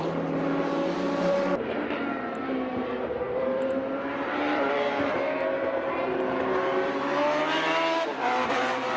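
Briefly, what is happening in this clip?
Tiga GC289 Group C2 race car's Ford Cosworth DFL V8 running hard on track. Its pitch repeatedly climbs under acceleration and drops back through gear changes and braking as the car passes.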